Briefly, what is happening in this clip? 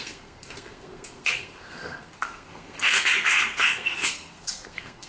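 Close-miked eating of buttery seafood: wet chewing, lip smacking and sucking, with many small clicks and a few louder, longer slurps.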